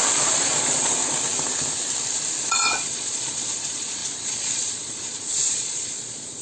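Thick coconut milk poured into a hot pan of fried spice paste, sizzling and hissing, loudest at first and dying away as the milk cools the pan. A single sharp clink about two and a half seconds in.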